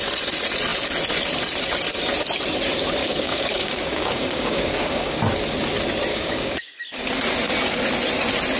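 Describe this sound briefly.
Steady rain falling, a continuous hiss.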